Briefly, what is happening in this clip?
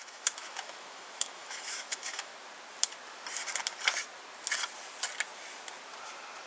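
Small paper crackles and ticks as fingers peel release backing off foam adhesive pads on the back of a die-cut paper figure and handle the paper.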